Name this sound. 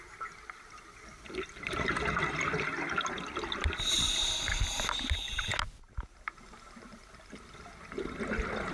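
scuba regulator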